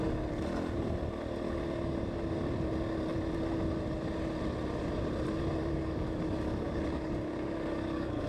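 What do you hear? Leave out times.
Dirt bike engine running at a steady cruising pace, holding one even pitch.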